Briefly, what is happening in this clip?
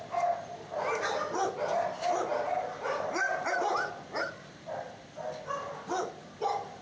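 Many dogs in a shelter kennel barking and yipping at once, a dense, unbroken din of overlapping barks.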